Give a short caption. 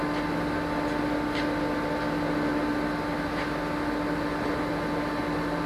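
Scattered knocks and clunks of a heavy rubber conveyor belt and its steel frame being handled and set into place.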